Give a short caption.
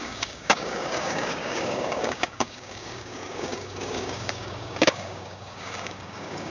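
Skateboard wheels rolling over rough pavement and concrete, with several sharp clacks of the board striking the ground.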